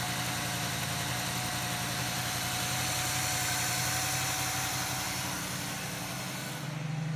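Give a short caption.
1971 Triumph Stag's V8 engine, fitted with a four-barrel carburettor, idling steadily just after a cold start.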